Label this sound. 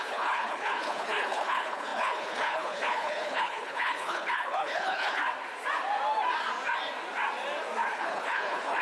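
dog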